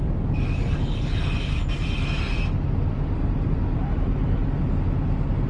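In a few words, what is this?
forklift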